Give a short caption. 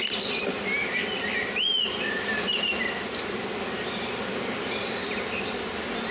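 Steady hum of honeybees swarming about an opened wooden hive as its frames are handled, with birds chirping on and off over it.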